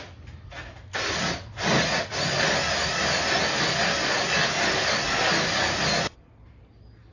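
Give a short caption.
Cordless drill running into plywood in several short runs.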